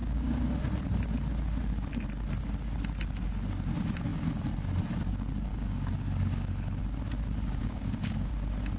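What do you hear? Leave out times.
A 4x4's engine running at low speed, heard from inside the cab as it drives over a rough, muddy woodland track, a steady low rumble with scattered short clicks and knocks.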